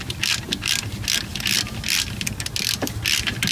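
Ratchet clicking in quick, even strokes, about two and a half a second, as an alternator mounting bolt is turned.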